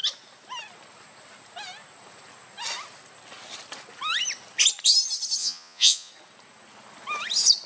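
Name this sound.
monkey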